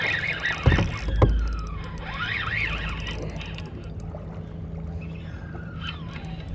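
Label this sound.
fishing reel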